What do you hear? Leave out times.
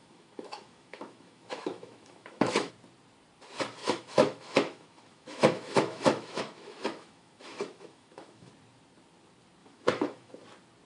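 Plywood combination-lock discs on a laser-cut wooden box being pulled out, turned and pushed back in.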